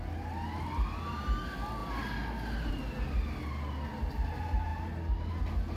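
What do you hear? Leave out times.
Kamikaze fairground ride swinging, with a deep steady rumble and irregular low thumps.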